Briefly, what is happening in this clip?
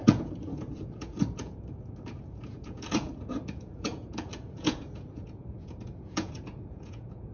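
Irregular clicks, taps and scrapes of a screwdriver and stiff wire conductors being worked at a ceiling-mounted fire alarm detector base, as the two loop wires of a backwards-wired device are swapped to correct the polarity.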